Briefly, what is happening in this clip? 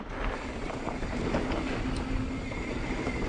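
Mountain bike rolling over a dry, loose, sandy dirt trail: steady tyre and rolling rumble with the bike rattling and a few sharp knocks over bumps.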